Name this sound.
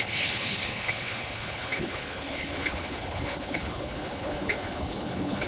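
train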